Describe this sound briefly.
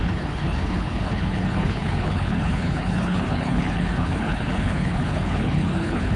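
Heavy diesel engines of a large Liebherr hydraulic mining excavator working, with a Komatsu 730E haul truck alongside, make a steady low drone with a hum.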